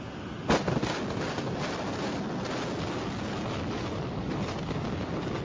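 Building demolition by explosives: a sharp blast about half a second in, then a few smaller cracks, then a steady rumble of noise as the structure comes down.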